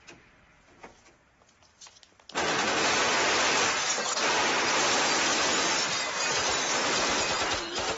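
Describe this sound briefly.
Several Thompson submachine guns firing long, continuous automatic bursts.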